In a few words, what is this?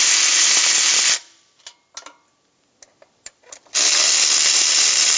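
cordless ratchet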